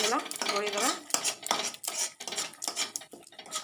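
Wooden spatula scraping and stirring thick masala paste around a non-stick kadai, in quick repeated strokes, with a few wavering squeaks in the first second.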